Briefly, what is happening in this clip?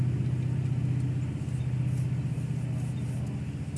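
Aerosol spray-paint can hissing in two bursts.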